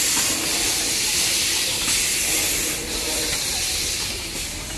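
Steam hissing steadily from the standing D&RGW C-19 narrow-gauge steam locomotive No. 340, easing off near the end.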